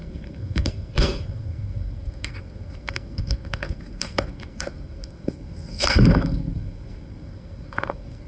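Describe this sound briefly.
Small plastic toy containers being handled and opened by hand: a string of sharp plastic clicks, snaps and scrapes.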